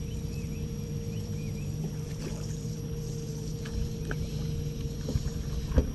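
Bass boat's electric trolling motor humming steadily. Part of the hum cuts off about six seconds in, at the same moment as a short knock.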